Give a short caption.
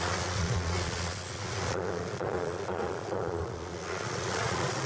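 Drip coffee bag packing machine running.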